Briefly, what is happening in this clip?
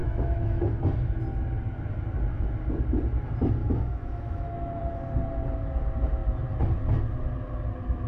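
JR East E531-series electric train running with a steady rumble and wheel clicks over rail joints.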